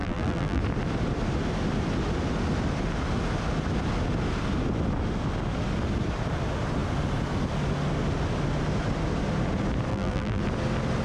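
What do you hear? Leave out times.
Wind rushing over the microphone of a moving motorcycle.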